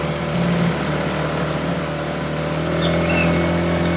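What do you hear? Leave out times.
Small outboard motor on an inflatable dinghy running steadily.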